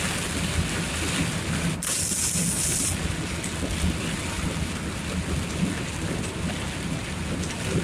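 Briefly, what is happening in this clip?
Heavy downpour: a steady hiss of pouring rain.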